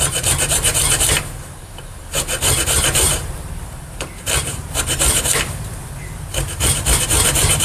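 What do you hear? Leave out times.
Point of a small knife scraping across a wooden knife handle, scoring an anti-slip grip pattern into it.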